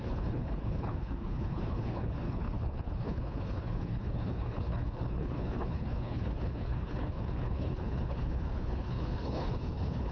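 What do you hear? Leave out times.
Steady wind rush on the microphone of a moving Honda Lead scooter, with its small single-cylinder engine running underneath at cruising speed.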